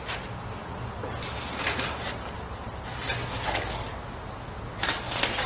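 Footsteps crunching irregularly on sandy gravel while a steel sliding gate is pushed along by hand, the crunches loudest about five seconds in.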